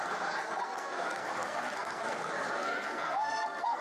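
A theatre audience laughing and applauding in response to a stand-up joke, a steady dense wash of clapping and laughter, with a few higher laughing voices standing out near the end.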